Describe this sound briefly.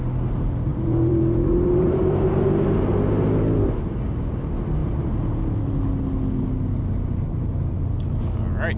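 BMW F90 M5 Competition's twin-turbo V8, heard from inside the cabin while driving. Its note shifts up and down with gear changes.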